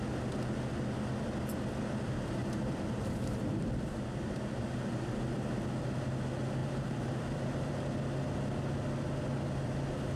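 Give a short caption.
Car interior noise while driving at highway speed: steady tyre and road rumble with a low engine drone.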